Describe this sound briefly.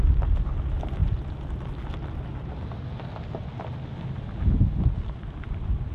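A Toyota Tundra pickup's engine running at low speed as it tows a loaded trailer over a gravel clearing.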